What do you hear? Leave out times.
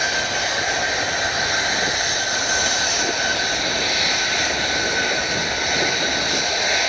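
Boeing C-17 Globemaster III's four Pratt & Whitney F117 turbofans running as the transport taxis: a steady broad jet rush with a high, held whine over it.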